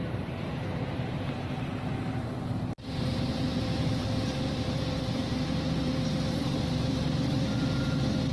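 Steady low rumble of background noise with a faint steady hum, broken off for an instant about two and a half seconds in.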